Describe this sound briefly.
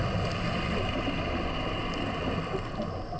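Steady underwater ambient noise picked up by a diving camera.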